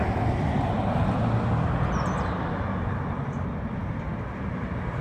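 Steady outdoor background noise, a low rumble and hiss with no distinct events, and a short high bird chirp about two seconds in.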